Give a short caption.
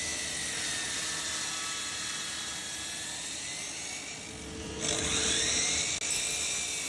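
DeWalt miter saw running with a steady whine that wavers in pitch, its spinning blade cutting slowly down through a thick wooden board.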